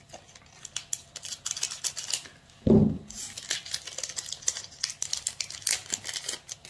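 The foil wrapper of a Pokémon trading-card booster pack crinkles and crackles in short bursts as it is opened by hand. There is one dull thump about three seconds in.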